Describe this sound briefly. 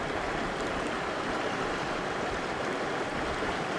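Shallow creek water flowing over rocks, a steady rushing.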